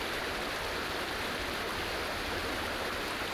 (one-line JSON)
{"title": "南河, Baguali, Nanzhuang Township - On the river bank", "date": "2017-09-15 09:28:00", "description": "stream, On the river bank, Binaural recordings, Sony PCM D100+ Soundman OKM II", "latitude": "24.57", "longitude": "120.98", "altitude": "278", "timezone": "Asia/Taipei"}